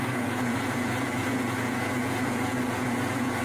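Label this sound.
mixer grinder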